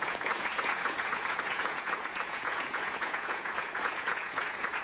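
A group of people applauding, many hands clapping steadily.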